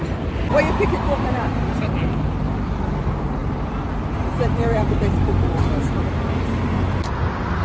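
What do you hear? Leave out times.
A motor vehicle engine running close by as a low steady hum, with brief snatches of voices.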